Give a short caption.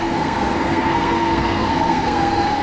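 Running noise heard inside the cabin of a JR Sobu Line Rapid electric commuter train (E217 series) travelling at speed: a steady rumble of wheels on the rails, with a steady whine running through it.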